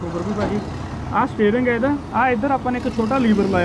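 A person speaking over a steady low rumble.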